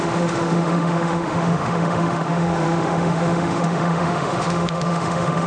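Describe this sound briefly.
Steady electrical hum of a claw machine, one low even drone with fainter higher tones above it, and a few faint knocks and rustles.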